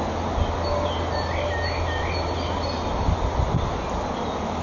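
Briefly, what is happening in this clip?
Wind rumbling on the microphone.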